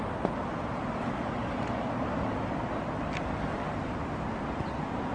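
Steady outdoor background noise, with a light click about three seconds in as the slope car's call push-button is pressed.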